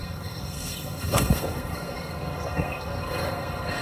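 An iron club striking a teed golf ball once, one sharp impact about one and a half seconds in, with the clubhead driving through the front tee and the turf.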